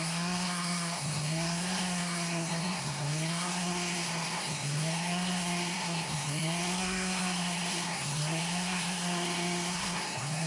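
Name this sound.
chainsaw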